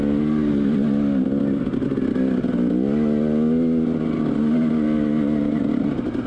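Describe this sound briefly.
Dirt bike engine revving up and down as it climbs a rough trail.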